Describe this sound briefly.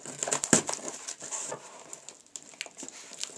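Scissors scraping and snipping through layers of packing tape on a cardboard box, with irregular cardboard rustling, crinkling and sharp clicks.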